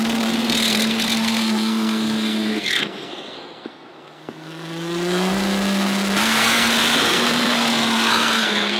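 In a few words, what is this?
diesel engine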